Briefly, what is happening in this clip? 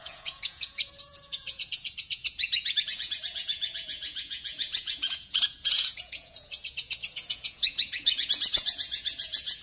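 Caged long-tailed shrike (cendet) singing.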